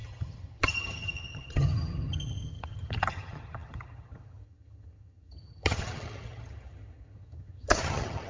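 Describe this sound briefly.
Badminton rallies.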